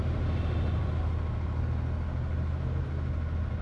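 Steady low rumble of vehicle engines in street traffic.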